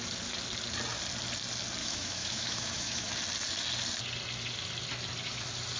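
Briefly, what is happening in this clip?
Garlic butter sizzling and foaming in a frying pan while it is stirred with a spoon.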